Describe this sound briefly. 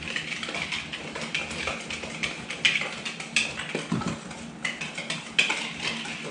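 A utensil scraping and clicking against a glass mixing bowl as flour and other dry ingredients are stirred together.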